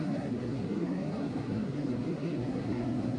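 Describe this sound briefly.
Steady cabin noise aboard an Airbus A320-233 on approach: the IAE V2500 engines and the airflow past the fuselage make an even, unbroken low rumble.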